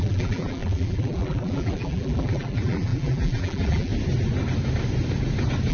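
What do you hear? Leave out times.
Long freight train of open coal wagons rolling past: a steady rumble of steel wheels on the rails.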